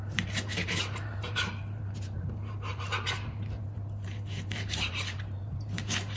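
Kitchen knife slicing repeatedly through stacked shortcut bacon onto a plastic chopping board: a run of short scraping strokes, over a steady low hum.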